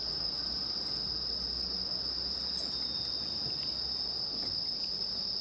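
Crickets chirring in a steady, unbroken high-pitched night chorus.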